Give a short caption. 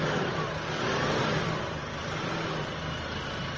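Holden Colorado RG ute's engine working under load as it crawls over rock ledges, the revs rising and falling again and again as the throttle is fed in and eased off.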